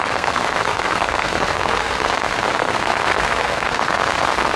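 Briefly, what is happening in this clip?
Heavy rain falling steadily on an open umbrella overhead and on the ground around it.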